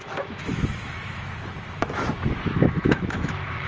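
Wind buffeting the microphone in uneven low gusts, with a few sharp clinks of a metal cook pot and its lid being handled.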